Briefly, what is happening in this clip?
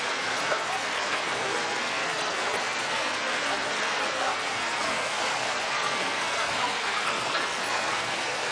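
Steady rush of falling water from an indoor artificial waterfall.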